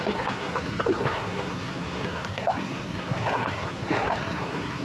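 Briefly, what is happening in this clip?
Water splashing and sloshing in uneven, irregular strokes, thicker in two stretches, over a steady noisy background.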